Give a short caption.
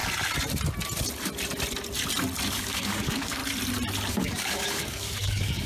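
A garden hose's spray nozzle runs a thin stream of water that trickles and splashes as it rinses wet, chopped, leached acorns out of a plastic tub onto a wire-mesh crate.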